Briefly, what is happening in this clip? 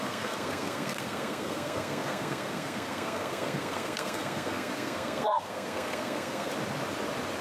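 Shallow stream flowing steadily over rocks.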